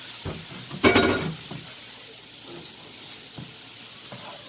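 Shrimp sizzling in a hot frying pan while being stirred with a spoon. There is a loud clank of the spoon against the pan about a second in, and a few lighter knocks after it.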